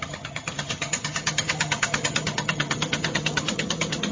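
Fishing boat's small engine running with a rapid, even chugging of about eleven beats a second, growing louder about a second in and easing near the end.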